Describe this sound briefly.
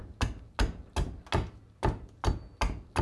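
Hand axe chopping into green black walnut on a wooden chopping block.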